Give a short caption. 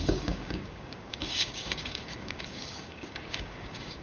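A square of white paper being folded by hand into an origami crane base: rustling, crinkling and crisp crease sounds as the paper is pressed and flattened, with louder bursts of handling a few times.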